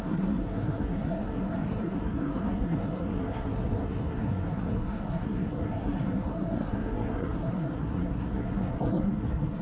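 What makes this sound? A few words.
car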